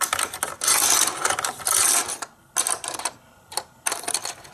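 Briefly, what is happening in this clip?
Small die-cast Micro Machines car rolled by hand along a plastic toy track.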